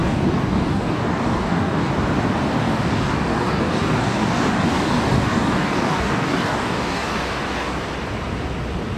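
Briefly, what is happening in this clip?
Rough ocean surf breaking and washing up the beach: a loud, steady rush of water that swells and eases as the waves roll in.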